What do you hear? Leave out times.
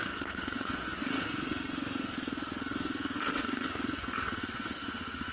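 Quad (ATV) engine running steadily while being ridden off-road.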